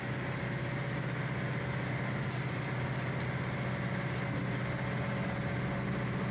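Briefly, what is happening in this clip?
Kuhn Primor 3560 straw chopper running on a tractor's PTO, its rotor chopping a straw bale and blowing the straw out of the spout, together with the tractor engine running steadily. A steady high whine sits over a low drone.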